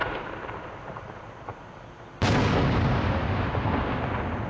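A 10- to 12-inch aerial display shell bursting about two and a half seconds in: one sudden heavy boom that rolls on in long echoes off the valley sides, fading slowly. Before it, the echoes of an earlier boom die away, with a few small pops.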